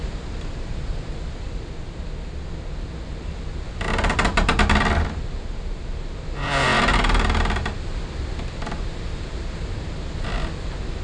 World Listening Day: Mud village, North of Holland - Windy Mud village, tree scraping in tree hut.
Schoorl, Netherlands